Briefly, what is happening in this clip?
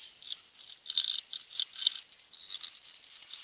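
Paintbrush bristles swishing and scratching across a primed wooden dresser panel as black paint is brushed on, in a string of faint, irregular strokes.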